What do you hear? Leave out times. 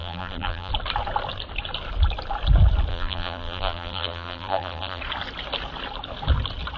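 Water trickling and dripping, with a dense patter of small drips and splashes.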